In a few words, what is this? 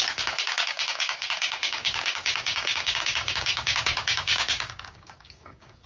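paint bottle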